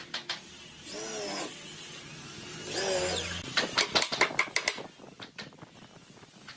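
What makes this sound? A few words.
hammer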